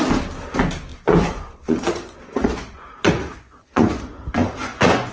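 A series of about a dozen irregular knocks and bangs, each with a short ringing tail.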